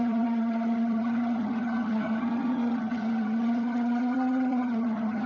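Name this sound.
motor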